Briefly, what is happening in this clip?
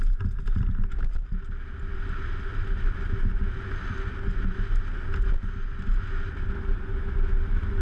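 Mountain bike riding fast down a dirt trail: wind buffeting the microphone, with constant rattling and knocking from the bike and tyres on the rough ground.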